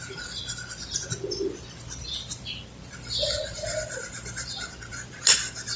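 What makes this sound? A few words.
paintbrush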